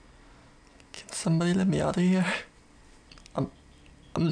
Speech > Solo speech
let me out
Sample created for in a box on the album SDNNFY without any added effects